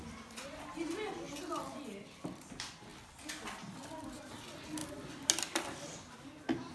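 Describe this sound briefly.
Children's voices chattering in a room, mixed with the clicks and knocks of objects handled on a table.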